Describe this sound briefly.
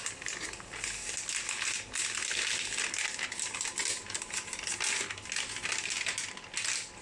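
Small scattered clicks and handling noises.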